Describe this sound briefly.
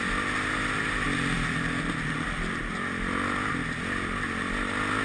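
Dirt bike engine running under way at race pace, its revs rising and falling with the throttle, under a steady rush of wind on the helmet camera's microphone.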